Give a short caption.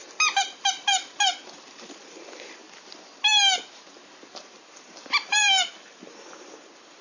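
A squeaky dog toy squeaking about eighteen times as a puppy bites on it, singly and in quick runs of up to five.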